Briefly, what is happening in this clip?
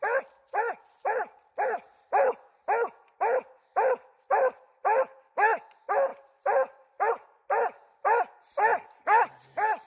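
Redbone coonhound's tree bark.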